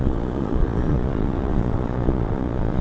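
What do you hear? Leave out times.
Wind rumbling on an action camera's microphone beside the sea: a steady low noise, with distant surf underneath.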